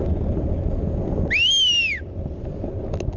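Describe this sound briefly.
Steady rumble and wind noise on the microphone of a camera riding along on a mountain bike over stone paving, with a few sharp clicks and rattles.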